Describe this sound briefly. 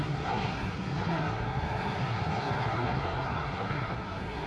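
Jet engines of an AirAsia Airbus A320-216 (CFM56) running at takeoff thrust: a steady, loud rumble heard across the airfield.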